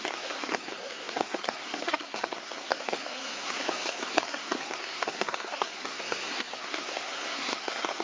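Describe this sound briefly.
Steady rain falling on the leaves of a tree canopy: a continuous hiss with many separate drop hits throughout.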